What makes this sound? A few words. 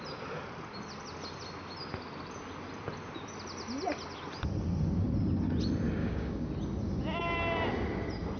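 stream, sheep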